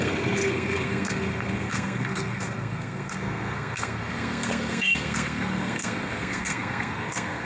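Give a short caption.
Spades scraping and clinking as a compost heap is turned and mixed: irregular sharp scrapes over a steady low hum.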